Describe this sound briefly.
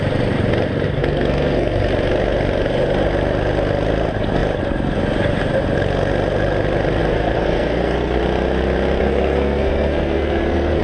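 Go-kart's small engine heard close up from a camera on the kart.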